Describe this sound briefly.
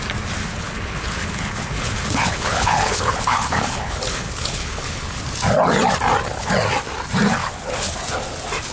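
German Shepherds barking in short sharp calls while playing.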